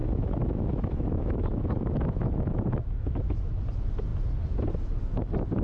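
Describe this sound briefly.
Wind buffeting a GoPro's microphone: a loud, steady rumble with scattered crackles and clicks.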